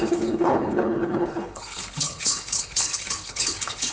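A whisk beating eggs and sugar in a stainless steel pot: a ringing clink, then another knock, then fast whisking strokes against the pot, about four a second, that stop near the end.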